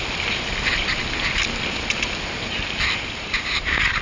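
Wind rumbling on the camera microphone, with a few faint clicks and one sharp knock about four seconds in.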